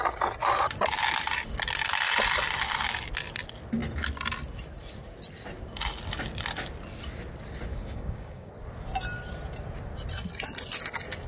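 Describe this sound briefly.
Irregular clinks, knocks and scrapes of a terracotta flowerpot against a stainless-steel bowl, with a metal blade scraping around the inside wall of the pot to loosen the root ball.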